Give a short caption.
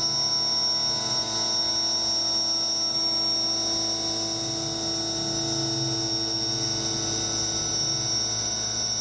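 CNC mill spindle, run by an old BLDC motor, cutting pockets in 6061-T6 aluminum with an end mill under coolant spray. It gives a steady high-pitched whine with hiss.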